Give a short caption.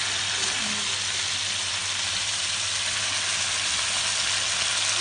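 Pork cubes and quartered onions sizzling steadily in hot oil in a nonstick frying pan, over a steady low hum.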